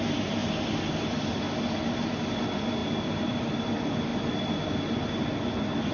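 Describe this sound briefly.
Kitchen range hood extractor fan running with a steady hum and a thin whine, over the hiss of hot oil sizzling in a wok as spoonfuls of batter are fried.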